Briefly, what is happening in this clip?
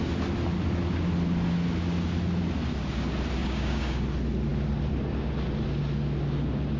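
Charter fishing boat's engine running under way, with water rushing past the hull in its wake and wind on the microphone. The low engine note shifts now and then as the throttle changes.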